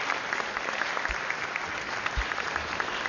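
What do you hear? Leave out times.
A concert-hall audience applauding steadily.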